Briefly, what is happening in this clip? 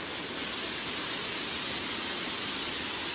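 Waterfall: a steady, even rush of falling water that holds without a break.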